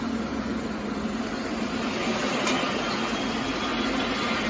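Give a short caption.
Automatic scaffolding seam welding machine running.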